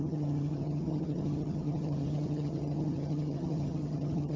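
Nissan SR20DET turbocharged four-cylinder engine, freshly transplanted into an S14 Silvia, idling steadily on one of its first runs.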